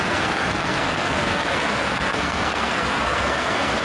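Fast, swollen floodwater rushing and churning in a river that has burst its banks, a steady, even rush of water.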